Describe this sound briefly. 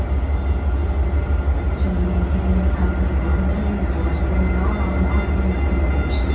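TEX Rail Stadler FLIRT diesel multiple unit pulling into the station.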